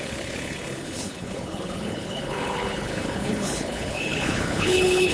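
Street traffic noise with vehicle horns. One horn sounds about halfway through, and shorter toots come near the end.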